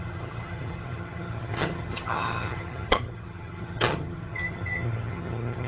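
Steady low hum of an RV air conditioner running, with a few sharp knocks and clinks at the counter and three short high beeps in the second half.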